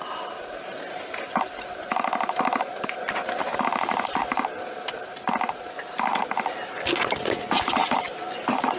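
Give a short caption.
A warthog squealing in distress in repeated short bursts while caught in a leopard's jaws and not yet dead.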